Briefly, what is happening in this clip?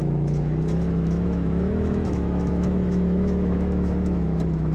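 Polaris RZR side-by-side engine heard from inside the cab, running at low trail speed and revving up and easing off again and again as it works over rocky ground. Light clicks and rattles sound over it.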